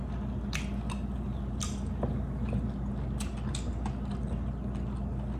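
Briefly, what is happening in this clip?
Close-up chewing of egusi soup and plantain fufu eaten by hand, with scattered short wet clicks and smacks. A steady low hum runs underneath.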